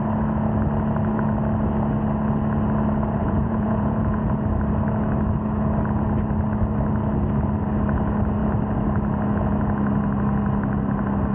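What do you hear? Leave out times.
Royal Enfield Scram 411's air-cooled single-cylinder engine running steadily at cruising speed on the open road, its note holding even throughout.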